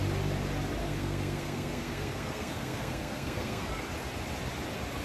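Heavy tropical rain pouring onto a street, a steady hiss. In the first couple of seconds a low engine hum sits under it, then fades out.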